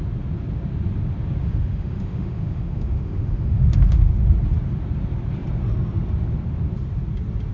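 Steady low road rumble of a moving car, heard from inside the cabin as it drives along a wet, snowy highway. The rumble swells briefly about halfway through.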